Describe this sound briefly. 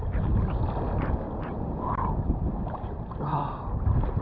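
Seawater sloshing and splashing against an action camera held at the waterline, with many small sharp splashes and a low rumble of wind and water on the microphone.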